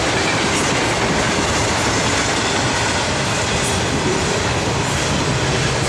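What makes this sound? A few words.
freight train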